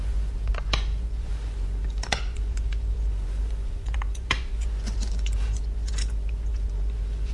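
Go stones clicking as they are set one after another onto a vertical demonstration go board: a handful of sharp single clicks a second or two apart, with lighter ticks between them.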